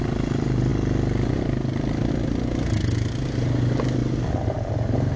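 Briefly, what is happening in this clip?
ATV engine running steadily under way on a dirt trail.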